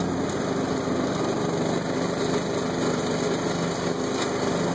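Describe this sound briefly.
Troy-Bilt Horse XP 20-horsepower lawn tractor engine running steadily at about two-thirds throttle with the mower deck engaged, cutting through thick field grass and brambles. The engine holds an even speed under the load without bogging.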